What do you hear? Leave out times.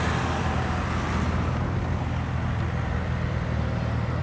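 Several cars driving past one after another, engines running with a steady low drone. Tyre and engine noise swells as each car passes, and the engine note rises at times as cars pull away.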